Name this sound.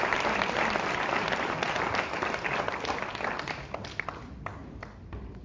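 applause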